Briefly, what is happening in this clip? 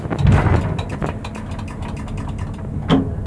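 Siemens electric subway car built in 1934, heard from its cab pulling out.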